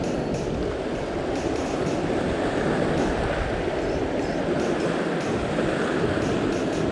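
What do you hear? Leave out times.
Ocean surf washing over a rock ledge.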